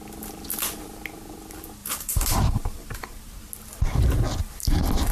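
A blade being drawn along the edge of a shrink-wrapped plastic CD jewel case to slit the film open, with scraping and plastic handling noise. Quiet at first with a single click, then irregular scrapes that get louder near the end.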